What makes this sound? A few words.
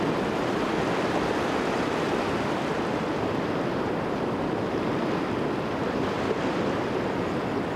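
surf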